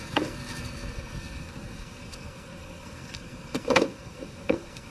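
Pickup truck engine idling steadily, with a few sharp knocks; the loudest come about four seconds in, as the poly snow pusher is handled beside the tyre on the asphalt.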